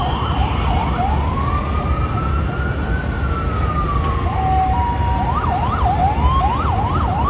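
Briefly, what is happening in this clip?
Emergency-vehicle siren cycling through its modes, over a steady low rumble.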